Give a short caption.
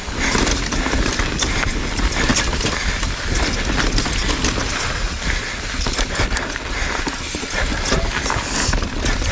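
Mountain bike riding fast down a dirt singletrack: steady tyre noise with a constant clatter of quick knocks and rattles as the bike runs over bumps and roots.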